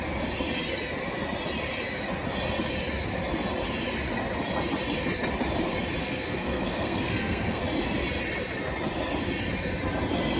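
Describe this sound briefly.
Freight train of tank cars and centerbeam flatcars rolling past at close range: steady rumble of steel wheels on rail with clatter from the cars and a thin ringing squeal from the wheels.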